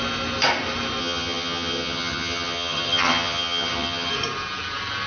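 A machine running steadily with a faint high whine, and two sharp clicks, one about half a second in and another about two and a half seconds later.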